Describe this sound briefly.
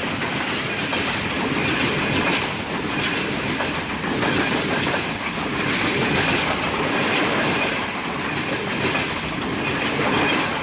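Pakistan Railways express passenger train: the diesel locomotive's low engine hum grows louder as it approaches.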